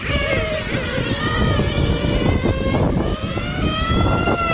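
Engine RC car's small nitro engine revving on track laps, its high whine rising and falling in pitch with the throttle. Heavy wind rumble on the microphone underneath.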